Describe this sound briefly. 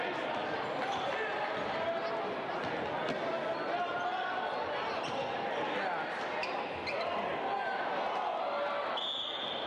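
Indoor basketball game sounds: a ball bouncing on the hardwood amid the crowd's steady chatter and shouts.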